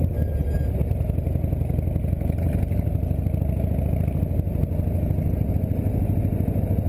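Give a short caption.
Harley-Davidson V-twin engine of a chopper trike running steadily while it rides at low speed.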